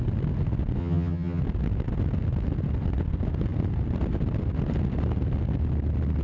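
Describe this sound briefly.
Wind buffeting a motorcycle-mounted microphone over the steady low running noise of a Honda Varadero motorcycle cruising along a road. The noise stays even throughout, with no gear changes or revving standing out.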